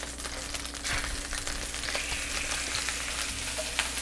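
Pork tenderloin searing in a hot skillet of olive oil, sizzling steadily with small crackles as it browns.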